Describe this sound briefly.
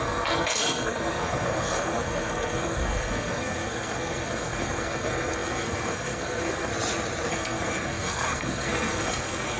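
Chicken and tomatoes sizzling in an aluminium karahi while a spatula stirs and scrapes against the pan. The sizzle is steady.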